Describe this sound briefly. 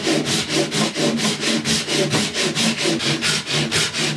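Handsaw cutting through maple, with rasping back-and-forth strokes.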